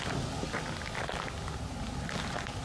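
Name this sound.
footsteps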